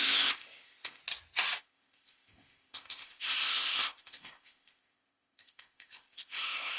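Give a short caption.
Cordless drill driving wood screws into the birdhouse's wooden front panel.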